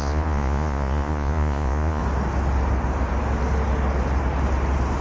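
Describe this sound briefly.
Steady low rumble of outdoor background noise, unbroken throughout.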